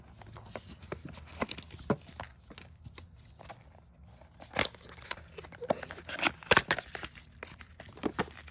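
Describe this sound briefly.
Cardboard box parts and plastic wrapping being handled: scattered rustles, crinkles and light taps.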